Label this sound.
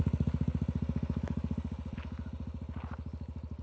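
motorcycle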